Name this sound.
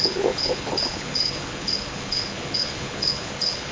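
cricket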